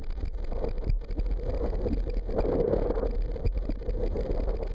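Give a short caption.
Wind buffeting the built-in microphone of a kite-control-bar-mounted Kodak Playsport camera while kitesurfing: a loud, continuous rushing rumble that rises and falls in gusts, with a couple of sharp knocks.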